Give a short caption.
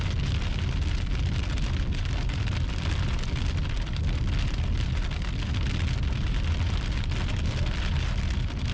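Heavy rain falling steadily from a thunderstorm, plain rain rather than hail, with a dense, even patter of drops.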